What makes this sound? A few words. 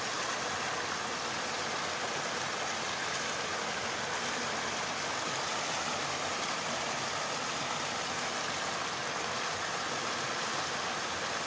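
stream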